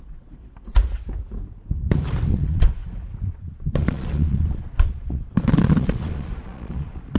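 Aerial firework shells bursting one after another: about seven sharp bangs, spaced roughly a second apart and bunching together near the end, each trailing off in a rumbling echo.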